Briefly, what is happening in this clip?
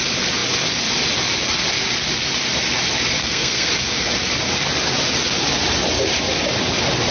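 Filet mignon steaks sizzling steadily as they sear on a hot flat-top griddle: a constant high hiss.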